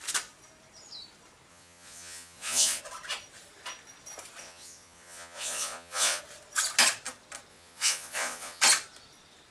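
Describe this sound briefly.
Gloved hands pushing and working the rubber sidewall of a motorcycle's spoked front tyre on its rim.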